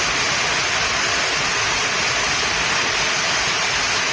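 Heavy rain pouring down in a loud, steady hiss.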